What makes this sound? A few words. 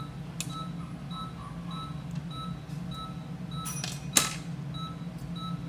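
patient monitor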